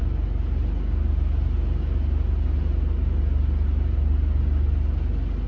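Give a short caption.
Steady low rumble of an idling truck engine, with a constant haze of noise over it.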